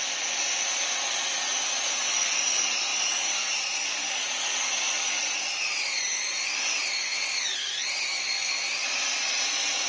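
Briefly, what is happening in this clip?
Electric wire-wheel tool running continuously as it scours rust and corrosion off a seized piston top and cylinder bore in a cast-iron Mopar 400 block, its whine dipping and recovering several times as the wheel is pressed into the metal.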